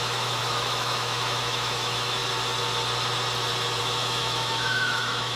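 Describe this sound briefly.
Metal lathe running steadily while turning an aluminum blank, its tool fed by hand into the work to cut a shoulder: a constant motor hum with the hiss of the cut.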